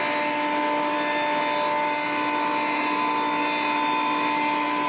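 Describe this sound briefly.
A motor or engine running steadily: a constant hum with several steady tones under a noisy hiss, unchanging throughout.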